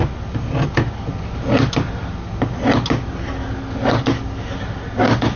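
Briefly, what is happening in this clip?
Scissors snipping through a strip of tough fabric: about eight short, sharp snips at uneven spacing, some in quick pairs.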